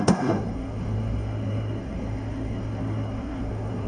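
Ball-peen hammer striking a steel pin punch twice in quick succession right at the start, driving the gas-block pin through to break off a burr. Then only a steady electrical hum.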